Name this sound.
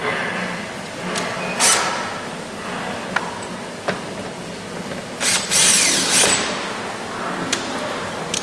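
power drill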